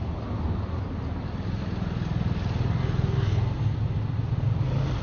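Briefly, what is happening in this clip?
Motorbike traffic on the street.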